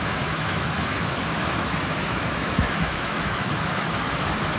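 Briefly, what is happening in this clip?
Steady hiss of heavy rain falling during a thunderstorm downpour.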